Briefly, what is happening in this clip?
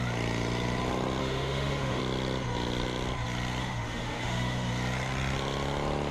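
Twin-cylinder riding lawn mower engine fitted with a cheap aftermarket muffler, running under load as the mower drives through snow.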